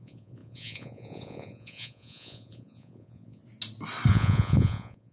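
A man smoking a joint: a few faint hissing, crackling draws, then a loud breathy exhale of smoke about three and a half seconds in, with two heavy puffs about half a second apart.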